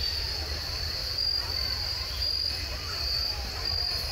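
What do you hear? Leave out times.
Insects chirping in an evening field.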